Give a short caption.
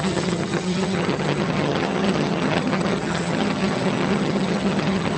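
A DJI multirotor drone's electric motors and propellers, heard close up from a camera mounted on the frame.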